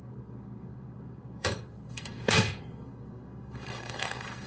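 Two sharp knocks about a second apart, the second louder, over a low steady hum, followed by soft rustling.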